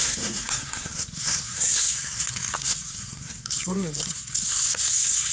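Light crinkling and clicking of a thin plastic spice packet being handled over a steel pan, with a steady low hum and a faint high hiss underneath. Two short vocal sounds come near the start and about two-thirds of the way in.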